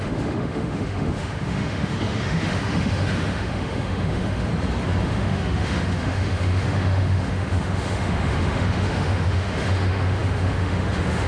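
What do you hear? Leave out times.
CSX double-stack intermodal freight train's well cars rolling past: a steady rumble of steel wheels on rail.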